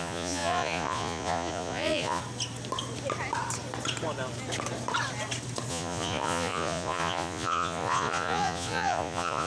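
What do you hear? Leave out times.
Irregular hollow pops of pickleball paddles striking plastic balls on the surrounding courts, overlapping one another, over indistinct chatter of players and spectators and a low steady hum.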